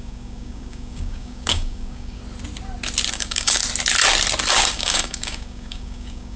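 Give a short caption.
A trading-card pack's foil wrapper being torn open and crinkled.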